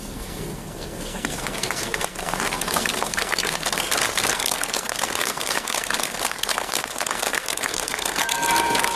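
A crowd clapping, starting about one and a half seconds in and growing to a dense, steady patter, with voices among them; near the end a few steady ringing tones come in over it.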